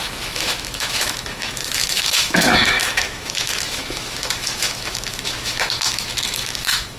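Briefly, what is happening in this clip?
Clear plastic bag crinkling and rustling as fingers work at the packing tape wrapped around it.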